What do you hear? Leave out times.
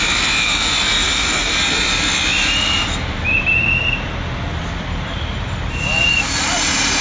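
Demolition of sheet-metal kiosks.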